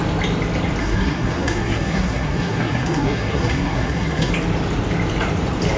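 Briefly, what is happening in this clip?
Aquarium filter water trickling and dripping steadily over a low pump hum.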